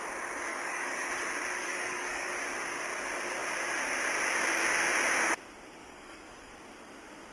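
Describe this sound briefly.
Steady hiss-like rushing noise that grows louder and brighter.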